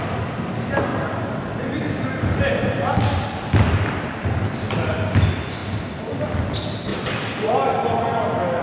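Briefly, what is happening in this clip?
Pickup basketball game in a gym hall: a basketball bounces repeatedly on the hardwood floor, sneakers squeak now and then, and players shout to each other, all echoing in the large room.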